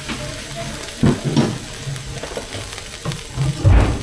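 Meat sizzling on a wire grill over charcoal, with a few sharp clacks of metal tongs as pieces are turned; the loudest clack comes near the end.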